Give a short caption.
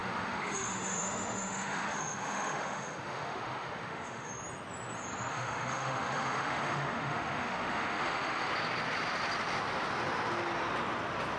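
Road traffic with diesel semi-trucks driving past: engines running and tyre noise on the road.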